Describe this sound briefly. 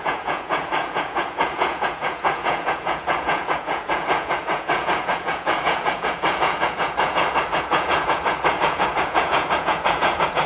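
Steam locomotive OL49 pulling away with a train, its exhaust chuffing in an even beat that quickens steadily and grows louder as it approaches.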